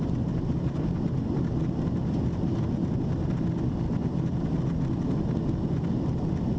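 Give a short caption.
Steady, low cabin drone of a Boeing 777-300ER airliner descending, the airflow and engine noise heard inside the cabin at a window seat.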